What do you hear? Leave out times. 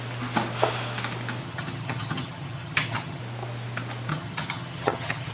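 Paper cash and a paper budget sheet being handled: scattered light clicks and taps with short bursts of paper rustling, over a steady low hum.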